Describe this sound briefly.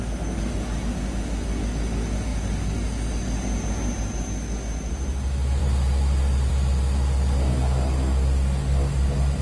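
Seaplane propeller engines heard from inside the cabin.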